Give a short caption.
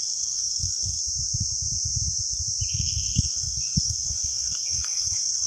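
Steady high-pitched chirring of insects.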